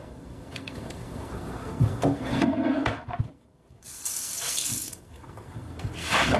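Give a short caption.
Handling sounds of small plastic adhesive cord clips being fitted and a power cord being pressed into them and run along a window frame: rustling, scraping and small clicks.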